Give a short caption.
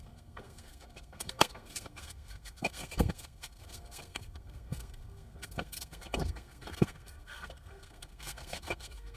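Model-building bench work on a wooden rib wing: scattered light clicks, taps and scraping as small parts are handled and cut.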